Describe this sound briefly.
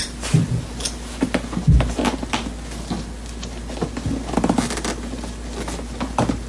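Hands working on the back of a Volkswagen Beetle front seat: irregular clicks, scrapes and rustles as the vinyl cover, metal frame and springs are handled.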